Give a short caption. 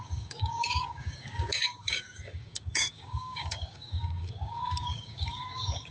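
Metal spoons clicking and scraping against ceramic bowls and plates during a meal, in irregular taps.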